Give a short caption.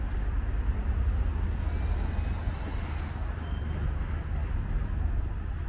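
City street ambience: a steady rumble of road traffic.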